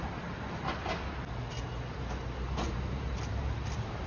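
Steady low rumble of city street traffic, with a few faint, irregular clicks over it.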